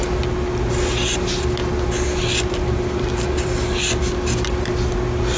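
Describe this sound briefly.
Black Sharpie permanent marker drawing on paper, faint short strokes one after another as a row of connected U-shaped waves is drawn.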